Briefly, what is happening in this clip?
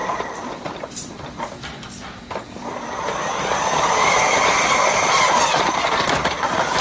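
Toy mixer truck rolling across a hard floor, a rumbling whir that swells and fades.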